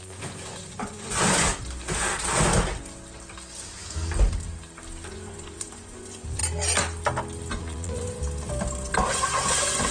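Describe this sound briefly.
Onions frying in hot oil and ghee in a nonstick pot as ginger and garlic paste cubes melt in, stirred and scraped with a wooden spatula.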